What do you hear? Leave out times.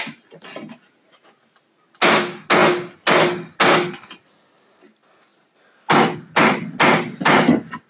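Hammer blows on a wood block held against a wooden exterior door frame, knocking the frame loose from the wall opening without marring it. A few scattered knocks.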